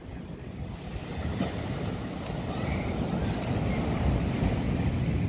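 Wind buffeting the microphone in an irregular low rumble over the wash of small waves breaking on a sandy beach, the whole growing louder over the second half.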